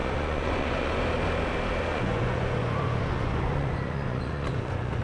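Motor scooter's engine running steadily under way, heard from the rider's seat, over road and wind noise. The engine note changes about one and a half seconds in.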